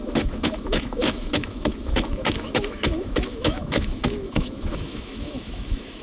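A long-handled digging tool jabbing into hard clay: sharp, evenly spaced strikes about three a second, which stop about four and a half seconds in. After that there is only a faint steady hiss with a thin high whine.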